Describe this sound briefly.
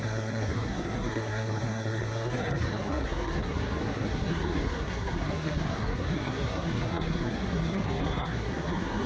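Onboard sound of a radio-controlled model airplane's electric motor and propeller running under throttle, with wind rushing over the microphone.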